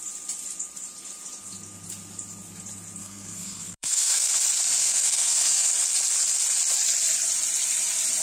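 Turmeric-coated hilsa fish pieces sizzling in hot oil in a pan, a loud steady hiss that starts suddenly about three and a half seconds in, after a quieter stretch with a faint low hum.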